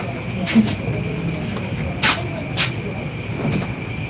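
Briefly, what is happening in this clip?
A cricket trilling steadily, a continuous high, fast-pulsing chirp. Over it come a few light clicks and clacks as clothes hangers are handled.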